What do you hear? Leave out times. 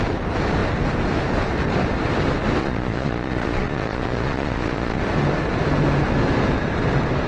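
Wind rushing over the onboard camera's microphone on a small electric RC foam plane in flight, with a faint steady whine from its electric motor underneath.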